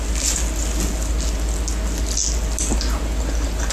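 A person chewing and biting roast turkey drumstick meat up close, with soft wet mouth sounds and a few small sharp clicks.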